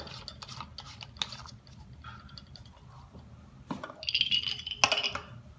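Light clicking on the magnetic stirrer, then, about three and a half seconds in, a louder run of glass clinks and scraping with a brief ringing as the glass Erlenmeyer flask is grasped and shifted on the stirrer plate.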